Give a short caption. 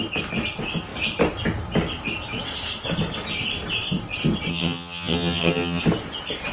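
A brood of young chicks peeping continuously, many short high chirps overlapping.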